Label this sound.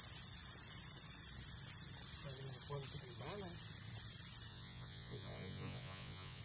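insects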